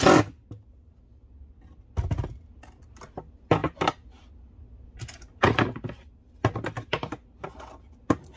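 A brief burst from a Ridgid cordless driver at the start, then a scatter of sharp clicks and knocks from the tool being set down and metal drawer-slide parts being handled against plywood.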